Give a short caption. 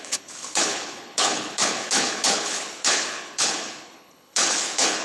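Ball-peen hammer striking the folded edge of a galvanized sheet-steel stove box.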